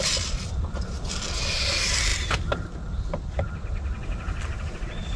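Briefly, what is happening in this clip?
Hand work with a steel tape measure on a wooden board.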